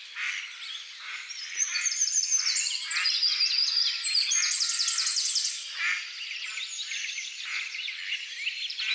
Unnamed Road, Colomieu, France - 19990502 0421 lac-arboriaz 00-21-47.055 00-45-12.666
19990502_0421_lac-arboriaz
tascam DAP1 (DAT), Micro Tellinga, logiciel samplitude 5.1
2 May 1999, ~04:00